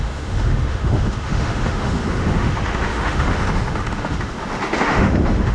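Mountain bike rolling down a gravel trail: wind buffeting the microphone over the rumble and rattle of tyres and frame on the rough surface, with a brief louder hiss about four and a half seconds in.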